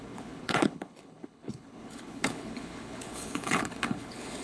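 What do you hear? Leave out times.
Cardstock being handled and rubbed against a cutting mat: intermittent short rustling scrapes with a few sharp taps.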